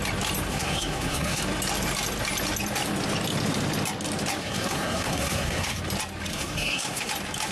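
Steel seeder unit of a draft-animal toolbar rolling over sandy ground. Its drive chain, sprockets and seed-metering plate click and rattle irregularly, several clicks a second, over a steady low hum.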